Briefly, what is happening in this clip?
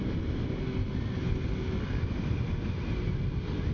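Taotao Zummer scooter's small four-stroke engine running steadily at cruising speed.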